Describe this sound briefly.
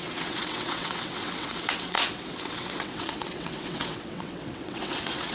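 Plastic bubble wrap crinkling as a hand squeezes and crumples it.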